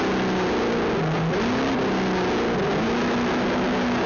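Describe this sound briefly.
Traxxas Slash 2WD RC truck running on asphalt: the whine of its brushed electric motor rises and falls with the throttle over rushing tyre and wind noise.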